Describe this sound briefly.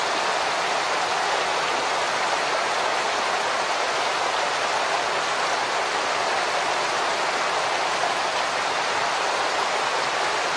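Steady, even rushing of running water, like a stream or waterfall.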